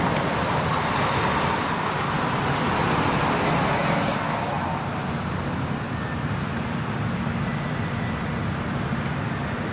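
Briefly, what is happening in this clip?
Diesel engine of a small sand-and-gravel carrier running under manoeuvring load, a steady low drone with a wash of noise.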